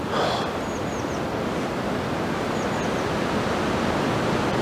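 Steady wind rushing over the microphone, with a small bird repeating a quick high three-note chirp a couple of times.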